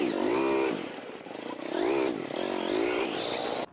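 Motorcycle engine revved up and down several times, very loud, starting and stopping abruptly.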